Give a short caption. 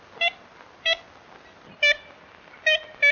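Ivory-billed woodpecker giving its nasal, tin-horn-like 'kent' calls.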